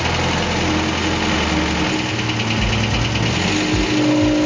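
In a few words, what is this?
pickup truck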